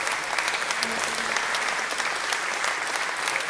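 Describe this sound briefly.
Audience applauding.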